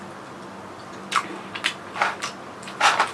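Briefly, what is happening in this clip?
Someone chewing a mouthful of food with lips closed.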